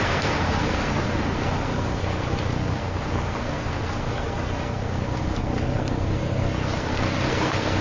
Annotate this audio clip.
Soundscapes > Nature
250814 081232 PH Tingloy island coast atmosphere
Tingloy island coast atmosphere. (take 2) I made this recording in the morning, on the western coast of Tingloy, a small island in Batangas Province, in the Philippines. One can hear gentle waves and wavelets lapping the rocky coast, while fishermen are using small motorboats (outrigger canoes called Bangka) in the distance. At about #4:41, one of these Bangka will pass nearby, while a motorbike passes by gently on the small road in my back. In the background, some cicadas and birds can be heard, as well as some distant voices. Recorded in August 2025 with a Zoom H5studio (built-in XY microphones). Fade in/out applied in Audacity.
ambience, atmosphere, Bangka, birds, boat, boats, cicadas, field-recording, fishermen, fishing, island, morning, motor, motorboat, motorboats, ocean, Philippines, sea, seaside, shore, soundscape, Tingloy, water, wavelets, waves